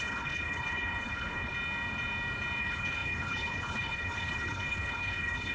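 Union Pacific freight locomotive's horn sounding one long steady blast as the train nears the grade crossing, over a low rumble.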